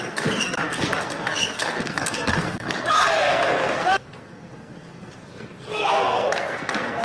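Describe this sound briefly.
Table tennis ball clicking back and forth off the table and paddles in fast rallies, three long runs of clicks with short pauses between points. The hits ring a little in a large hall.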